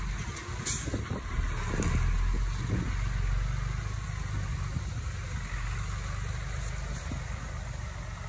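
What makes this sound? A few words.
bulldozer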